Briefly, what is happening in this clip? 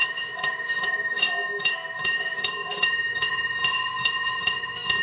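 An electric-bell (denshō-type) level-crossing bell is struck mechanically in a steady rhythm, each stroke ringing.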